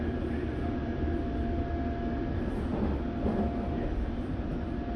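London Underground District line S7 Stock train running, heard from inside the passenger car: a steady rumble of wheels on track with a thin, steady whine over it.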